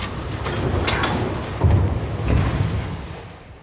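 Building demolition with a crane's wrecking ball: rubble and metal crashing and scraping, with heavy thuds about two and two and a half seconds in. The noise dies away toward the end.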